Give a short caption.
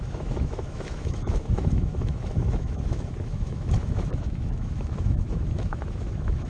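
Wind buffeting the microphone over the rumble and clatter of a broken dirt bike rolling down a rough dirt trail with its engine off.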